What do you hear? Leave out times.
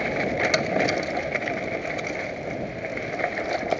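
Mountain bike riding down a dirt downhill trail: a steady rumble of tyres rolling over dirt, with frequent rattles and knocks as the bike goes over bumps.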